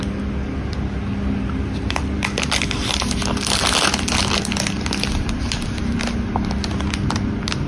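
Thin clear plastic plant wrapping crinkling and crackling as it is handled and pulled off a plant, with the thickest run of crackles in the middle.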